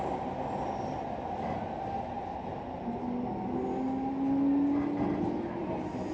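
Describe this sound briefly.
E231 series commuter EMU with its original, un-renewed traction equipment pulling away from a station and gathering speed, heard from inside the car: steady running noise.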